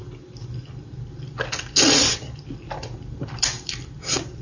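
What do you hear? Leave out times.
A person slurping jjajang ramen noodles in black bean sauce.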